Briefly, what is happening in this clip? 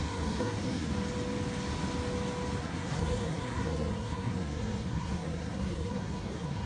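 Plastic recycling granulating (pelletizing) line running: a loud, steady machine drone with a constant mid-pitched whine.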